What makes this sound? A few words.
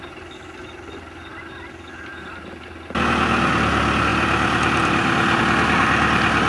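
tractor engine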